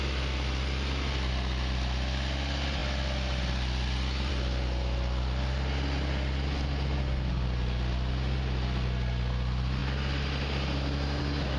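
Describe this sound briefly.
Bandit stump grinder's engine running steadily.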